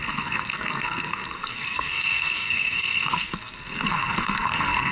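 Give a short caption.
A scuba diver breathing through a regulator, heard underwater: each breath in is a short hiss through the demand valve and each breath out a longer burst of bubbles.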